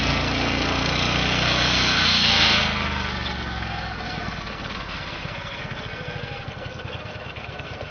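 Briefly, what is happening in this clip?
Lucas Mill swing-blade sawmill running, its engine-driven circular blade sawing through a Douglas fir log to make timbers.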